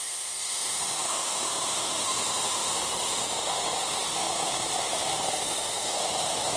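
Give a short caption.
Saker mini battery-powered electric chainsaw cutting across an old wooden board.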